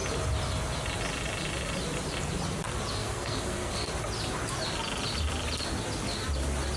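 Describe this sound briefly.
Outdoor ambience.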